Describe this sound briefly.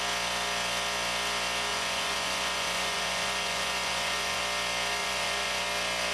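A motor hums steadily and loudly, holding an unchanging drone of several fixed tones with no breaks or changes in pitch.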